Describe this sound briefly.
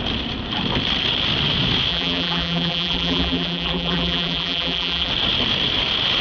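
Heavy rain pelting a car's roof and windshield, heard from inside the car as a dense, steady hiss.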